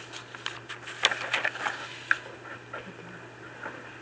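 Scattered soft clicks and rustles over a steady low electrical hum, with one sharper click near the middle; the clicks thin out over the last couple of seconds.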